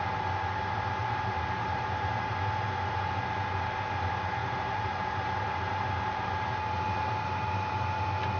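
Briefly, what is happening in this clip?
Steady whir of a motor-driven fan with a low hum and a constant whine.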